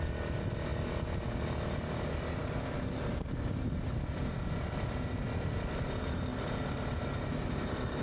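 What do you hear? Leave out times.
Yamaha Grizzly 660 ATV's single-cylinder engine running steadily at cruising speed under way.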